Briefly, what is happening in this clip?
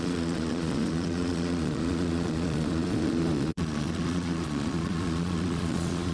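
Several historic racing car engines running steadily as the cars roll slowly in a queue, a continuous low engine note.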